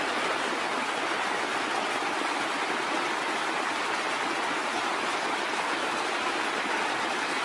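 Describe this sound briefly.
Steady, even rush of flowing water, like a fast stream, with no breaks or changes.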